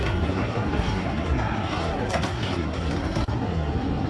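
Wooden roller coaster's PTC train running along its wooden track: a steady rumble with a few sharp clacks, the clearest about two seconds in.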